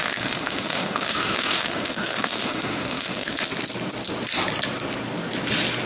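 An MRE cheese spread pouch of foil laminate being torn open by hand: irregular crinkling and crackling of the foil, thinning out near the end.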